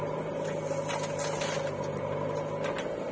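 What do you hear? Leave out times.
Diesel engines of a standing tractor and a JCB 3DX backhoe loader running steadily.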